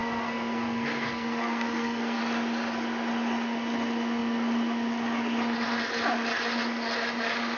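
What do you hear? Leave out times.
Festool KA 65 Conturo edge bander running steadily as a shaped board is fed past its pressure roller to apply the edging.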